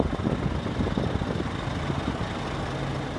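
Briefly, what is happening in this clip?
Scania G490 truck's diesel engine idling steadily.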